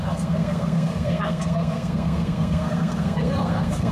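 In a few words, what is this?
boat engine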